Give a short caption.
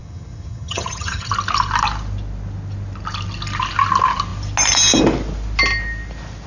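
Glasses clinking at a drinks bar.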